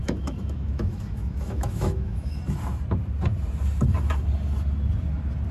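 Car interior trim being handled: the plastic pillar trim and fabric roof liner clicking, creaking and scraping as they are pulled down, in irregular short knocks, the sharpest about three and a half seconds in, over a steady low rumble.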